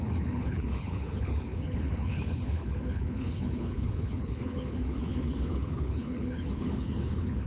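Freight train cars rolling past: a steady, loud rumble of steel wheels on rail, with a few sharp clicks from the wheels over the track.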